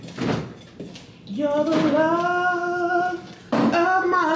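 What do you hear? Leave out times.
Kitchen clatter: pots, dishes and utensils being handled, with scattered knocks and clinks.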